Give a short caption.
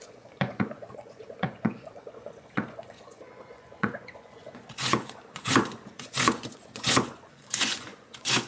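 Kitchen knife cutting on a wooden cutting board.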